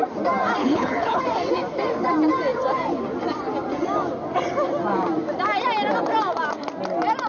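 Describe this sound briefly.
Several people chattering and talking over one another.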